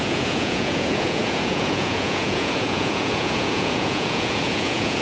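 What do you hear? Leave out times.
Muddy flash-flood water pouring over the rock ledges of a waterfall in spate: a loud, steady rush of water.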